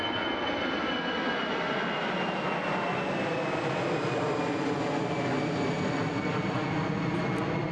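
An aircraft passing, a steady engine drone whose pitch glides slowly down and grows a little louder toward the end.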